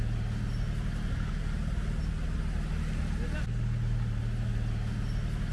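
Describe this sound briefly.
Road traffic on a slushy city street: a loud, steady engine rumble from vehicles close by at a crossing.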